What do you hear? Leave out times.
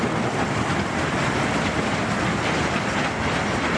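Kiddie-ride train running round its circular steel track, its wheels rattling steadily on the rails, heard from aboard one of its cars.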